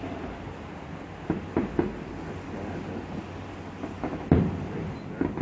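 Distant fireworks bursting: a string of dull bangs in three small clusters, the loudest about two-thirds of the way through, over a steady low rumble.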